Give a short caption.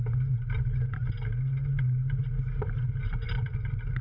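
Toyota Yaris off-road race car heard from inside the cabin while driving hard: the engine runs loud and steady, its revs swinging up and down now and then, over frequent knocks and rattles.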